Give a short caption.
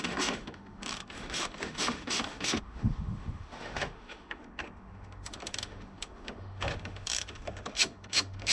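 Hand socket ratchet clicking in quick runs, with short pauses, as it backs out the Torx screws that hold the bumper.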